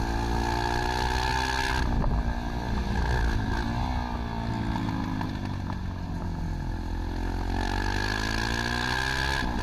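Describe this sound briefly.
Supermoto motorcycle engine heard onboard while being ridden hard around a track, its revs climbing and falling over and over as it shifts through the gears and slows for corners, with rushing wind.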